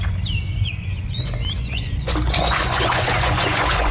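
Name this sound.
mud squelching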